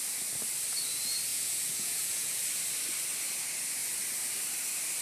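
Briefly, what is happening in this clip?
Steady high-pitched hiss.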